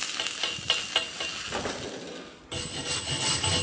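Stick (arc) welding on a steel pipe joint: the arc crackles and spits with a few sharp pops, and stops about two and a half seconds in. Then a wire brush rasps over the weld to clean off the slag.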